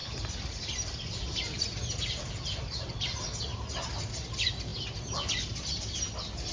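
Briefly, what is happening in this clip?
Small birds chirping, many short high calls overlapping throughout, over a steady low background rumble.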